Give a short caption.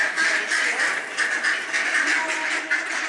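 A large flock of mallards quacking all at once in a steady, overlapping chatter as they crowd around to be fed.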